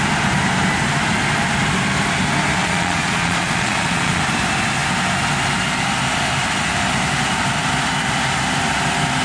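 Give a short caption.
BMW iX electric SUV running on a roller test stand.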